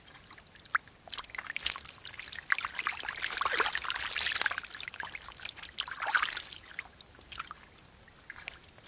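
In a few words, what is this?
water splashing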